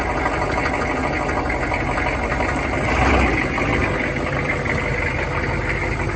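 Chevy 6.5-litre turbo-diesel V8 idling steadily, running again now that its fuel delivery is fixed with a new lift pump and fuses; it swells briefly about three seconds in.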